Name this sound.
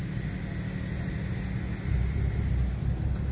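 vehicle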